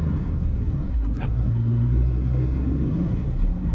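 Toyota GR Yaris's turbocharged 1.6-litre three-cylinder engine heard from inside the cabin, its revs held steady for a couple of seconds instead of dropping, then falling away near the end. This is the engine's rev hang, which the tuner calls very bad on this car and not normal.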